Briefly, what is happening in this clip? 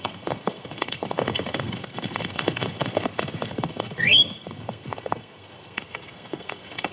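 Horses galloping, a dense, continuous clatter of hoofbeats.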